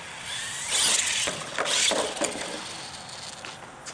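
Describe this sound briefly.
Electric R/C monster truck driving hard on concrete: the motor whines up as it accelerates, with the tyres scrubbing and squealing.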